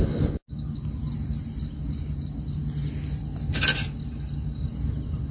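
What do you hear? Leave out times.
Insects chirping in a steady high trill over a low steady rumble.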